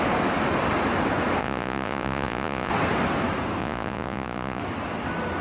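Steady rushing noise of typhoon wind and water coming through an elevator shaft behind closed steel lift doors, with a few sharp clicks near the end.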